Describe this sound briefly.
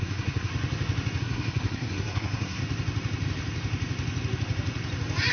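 A small engine idling steadily, low in pitch with a fast even pulse.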